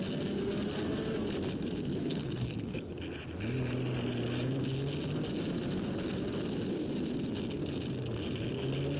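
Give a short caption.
A car's engine working hard through a slalom run, heard from inside the car. The revs climb and drop again and again through the cone sections.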